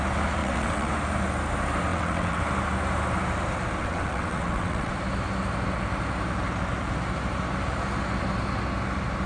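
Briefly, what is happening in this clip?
Heavy diesel engine of earthmoving machinery running steadily.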